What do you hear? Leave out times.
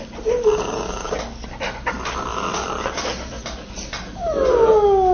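A dog whining for food: breathy, grumbling sounds.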